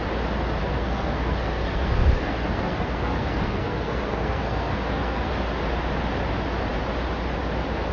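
Steady ocean surf and wind, with wind rumbling low on the microphone and a brief low bump a little over one and a half seconds in.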